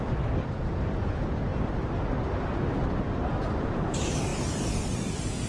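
4x4 driving along a sand beach: a loud, steady rumble of engine and tyres mixed with wind buffeting the microphone. A higher hiss joins about three and a half seconds in.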